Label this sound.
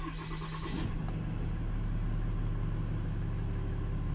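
diesel engine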